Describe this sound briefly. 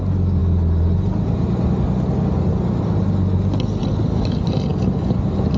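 Dodge M37 truck's flathead inline-six engine running as the truck crawls along, its note rising and falling with the throttle.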